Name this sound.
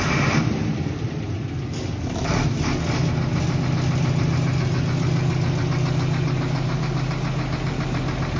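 diesel generator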